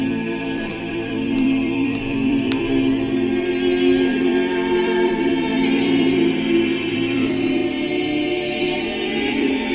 [Zoom H4n Pro] Kyrie Eleison, exhibit about polyphony in the museum.